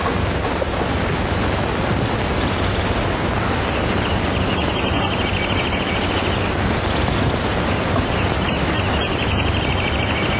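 Steady hiss and rumble of an old film soundtrack. A faint high rapid trill comes in twice, once in the middle and once near the end.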